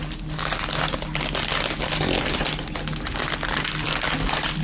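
A wrapped hard candy being unwrapped: the wrapper crinkles in a continuous run of small, quick crackles.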